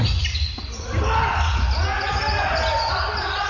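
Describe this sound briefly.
Volleyball players calling and shouting to each other, their voices echoing in a large sports hall, with sharp slaps of hands on the ball and the ball striking the floor now and then, over a steady low hum.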